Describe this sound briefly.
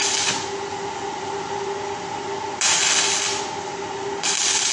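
Electric arc welding a round steel wire grill grate.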